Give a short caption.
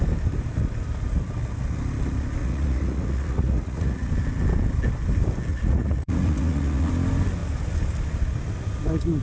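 BMW F 850 GS Adventure's parallel-twin engine running as the motorcycle is ridden along a rough gravel track, with wind on the helmet microphone. The engine sound stays low and steady.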